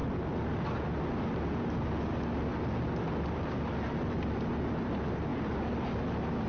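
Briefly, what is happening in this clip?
Loud, steady rumble and wind noise from a toboggan cart running down the Badaling Great Wall slide track, with a faint hum that comes and goes.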